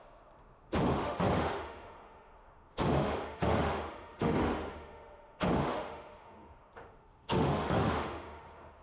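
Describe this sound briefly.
About eleven pistol shots fired at a steady, unhurried pace, singly and in quick pairs. Each crack rings out and fades into the echo of an enclosed indoor range.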